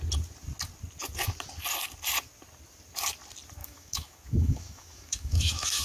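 A person eating with the fingers, biting and chewing food: irregular small clicks and mouth smacks over soft low chewing thuds.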